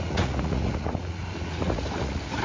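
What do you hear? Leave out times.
Heavy diesel engine of an earthmoving machine working hard.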